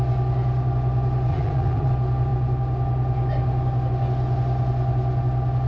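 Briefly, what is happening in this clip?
Inside the cabin of a 2008 New Flyer D35LF transit bus under way, its Cummins ISL diesel and Allison B400R automatic transmission making a steady, very rumbly low drone.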